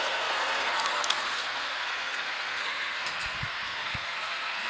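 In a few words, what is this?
model train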